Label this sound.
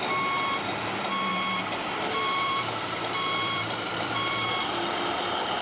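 reversing beeper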